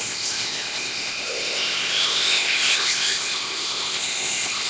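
Radio-controlled model racing trucks and cars running on the track, their small motors whining and revving, with a louder rise and fall in pitch as they pass about two to three seconds in.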